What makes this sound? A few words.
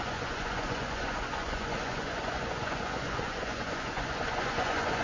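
running water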